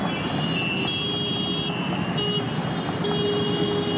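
Road traffic noise with vehicle horns honking in held toots of about half a second to a second, one after another and sometimes overlapping.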